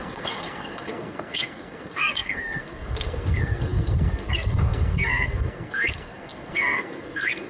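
Several wild birds calling with short chirps and quick rising and falling notes, many times over. A low rumble runs between about three and six seconds in.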